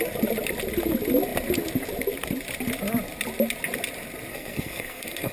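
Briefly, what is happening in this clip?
Muffled underwater sound heard through a camera's waterproof housing.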